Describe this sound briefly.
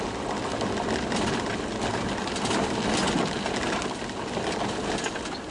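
Toyota Land Cruiser 120 driving on an unpaved forest track, heard from inside the cabin.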